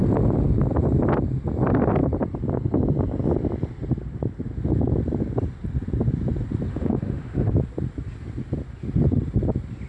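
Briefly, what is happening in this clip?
Wind buffeting a smartphone's built-in microphone.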